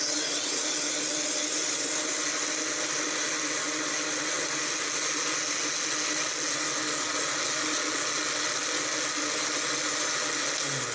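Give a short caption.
Electric countertop blender motor running, blending chopped peaches with milk.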